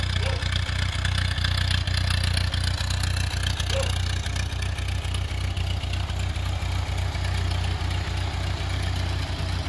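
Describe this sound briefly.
Ford-Ferguson 2N tractor's four-cylinder flathead petrol engine idling steadily.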